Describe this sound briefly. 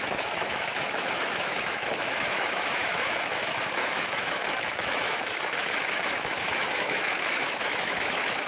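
A long string of Chinese firecrackers going off in an unbroken, rapid crackle of bangs, steady and loud throughout as the string burns along its length.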